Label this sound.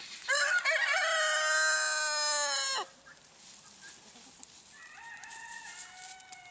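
rooster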